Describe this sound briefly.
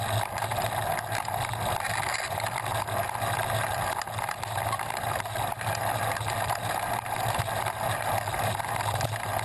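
Steady rumble and rattle of a mountain bike being ridden over a dirt trail: tyres on loose, sandy ground, a constant clatter of small knocks, and wind on the microphone.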